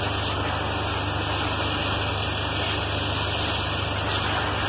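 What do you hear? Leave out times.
Handheld electric blower running steadily, a constant rush of air with a low hum, blown over phone circuit boards to dry them.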